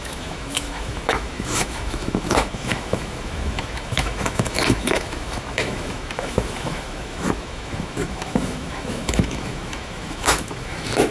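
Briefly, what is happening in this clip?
Small wooden jigsaw puzzle pieces tapping and clicking against the wooden puzzle board as they are picked up and fitted into place. The knocks are sharp and scattered.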